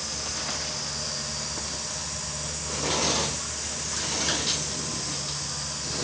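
Boxes and packaging handled on a shelf: a brief rustle about halfway through, then a few light knocks, over a steady low hum of room noise.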